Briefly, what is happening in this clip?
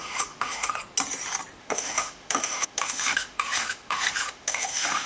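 Wire whisk scraping and tapping against a stainless steel saucepan while mixing whipped cream into vanilla custard.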